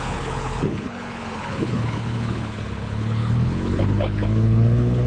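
Honda Integra DC2's four-cylinder engine pulling away at low revs. The engine note climbs for a couple of seconds and then eases off and falls near the end.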